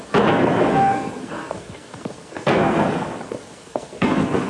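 Three loud revolver shots about two seconds apart, each followed by a long echoing decay, with a few fainter pops between them.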